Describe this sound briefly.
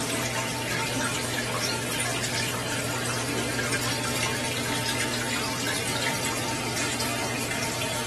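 Aquarium water trickling and splashing steadily as it circulates in the tank.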